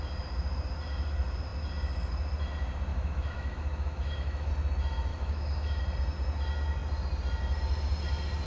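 Train approaching in the distance: a steady low rumble, with faint short high tones repeating less than a second apart.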